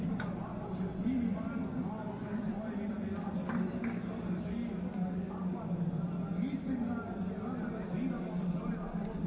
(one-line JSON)
{"title": "Grajski trg, Maribor, Slovenia - corners for one minute", "date": "2012-08-22 22:38:00", "description": "one minute for this corner: Grajski trg 5", "latitude": "46.56", "longitude": "15.65", "altitude": "275", "timezone": "Europe/Ljubljana"}